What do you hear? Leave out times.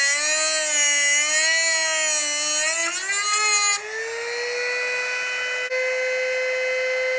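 Handheld Dremel-style rotary tool with a cutoff wheel grinding through the steel teeth of a chainsaw chain. The motor whines high and steady when the wheel runs free.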